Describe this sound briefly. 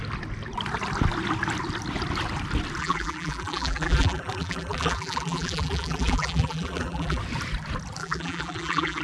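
Kayak paddling on calm water: a double-bladed paddle dipping and pulling through the water at irregular strokes, with water trickling and dripping off the blades between strokes.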